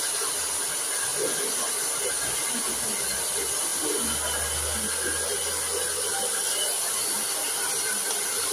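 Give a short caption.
Hand-held hair dryer blowing steadily, a constant rushing hiss with a thin high whine over it, as the hair is brushed into shape.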